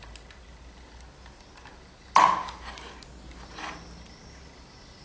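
Small metal parts of a tape binder's head being handled while its spring is fitted: faint clicks and one sharper metallic knock about two seconds in.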